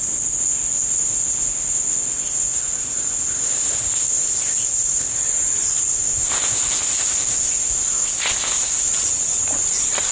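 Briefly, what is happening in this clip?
Steady, high-pitched drone of an insect chorus in forest undergrowth, with a few sharp cracks of twigs and branches snapping and brushing as someone pushes through.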